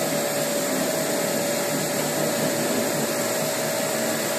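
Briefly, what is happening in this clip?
Walk-behind concrete floor grinder polishing a concrete slab with resin-bond diamond pads, running steadily.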